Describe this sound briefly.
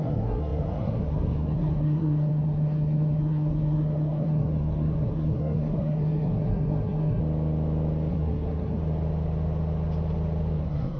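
Straight-piped Peterbilt 389 semi truck's diesel engine, heard from inside the cab while driving.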